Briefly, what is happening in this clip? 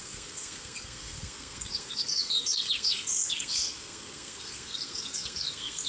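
Male double-collared seedeater singing.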